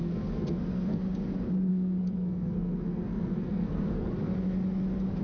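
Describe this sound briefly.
Pontiac Solstice race car's engine running hard on track, heard inside the stripped cabin. The engine note climbs and drops sharply several times, loud and continuous.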